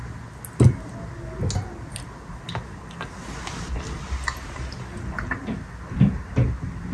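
A metal spoon knocking and clinking against a ceramic plate, with soft wet squishes as thick tomato sauce is spooned over pieces of chicken. There is one sharp knock about a second in and several quick clinks near the end.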